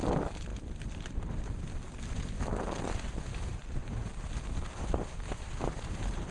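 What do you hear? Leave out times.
Wind buffeting the microphone of a skier moving downhill, a steady rumbling rush, with the hiss and scrape of skis on packed snow rising now and then through the turns.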